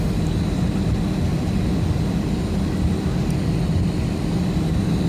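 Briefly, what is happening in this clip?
Steady low rumble inside an airliner cabin as the jet taxis, from the engines and the rolling on the taxiway, with a faint steady high whine.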